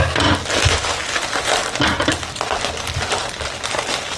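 Bubble wrap packing crinkling and rustling as it is pulled off by hand, in irregular crackles, loudest about half a second in.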